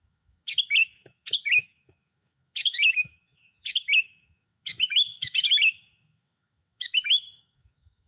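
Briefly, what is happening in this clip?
Sooty-headed bulbuls singing back and forth in a duel: short bubbly chirped phrases.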